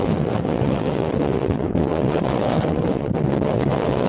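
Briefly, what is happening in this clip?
Wind blowing across an outdoor microphone: a steady rushing noise that rises and falls in gusts.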